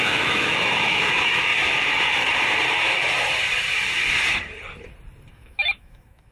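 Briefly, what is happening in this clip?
Armadillo Aerospace rocket engine firing in flight, a loud steady rushing noise whose tone slowly sweeps and phases.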